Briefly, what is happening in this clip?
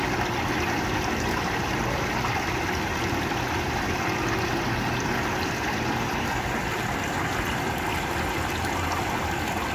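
Steady trickle of water circulating in a backyard aquaponics fish tank.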